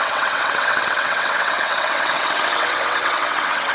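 Bosch Freak cordless impact driver hammering steadily as it bores a 3/4-inch auger bit into a wooden post, stopping near the end.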